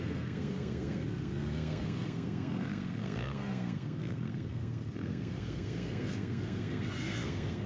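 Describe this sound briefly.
Several motocross bikes' engines revving hard as they race and jump, their pitch repeatedly rising and falling as the riders work the throttle.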